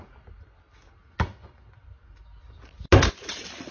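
A rubber ball thudding as it is kicked and strikes. About three seconds in comes a louder bang, followed by a short rush of noise.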